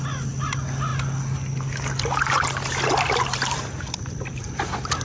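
Water sloshing and splashing around a large fish held in a floating landing net, loudest about two to three and a half seconds in, with small clicks and drips and a steady low hum underneath.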